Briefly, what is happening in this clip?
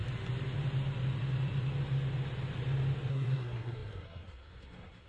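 Toyota Tacoma pickup's engine running at low revs as the truck crawls down a steep muddy slide in four-wheel-drive low range.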